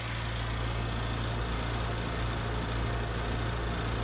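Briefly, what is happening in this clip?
2003 Trane XB1000 central air conditioner's outdoor condensing unit running: a steady electrical hum from the compressor under the whoosh of the condenser fan.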